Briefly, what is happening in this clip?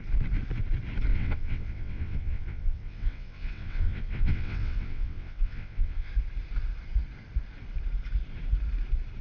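Skis sliding and scraping over tracked snow during a downhill run, with wind buffeting the microphone as a low, uneven rumble.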